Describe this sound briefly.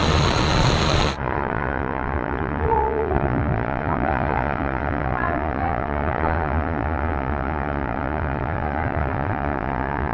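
Steady rush of water.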